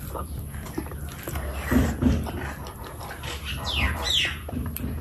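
Close-miked eating sounds of a person chewing curry and rice: wet chewing and lip smacks in a slow rhythm, with two short high falling squeaks about three and a half seconds in as the next handful goes into the mouth.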